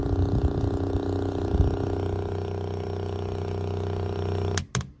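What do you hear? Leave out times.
Opened JBL Xtreme 2 speaker with its woofers exposed, playing a steady low bass test tone with a few irregular thumps. The tone fades slightly.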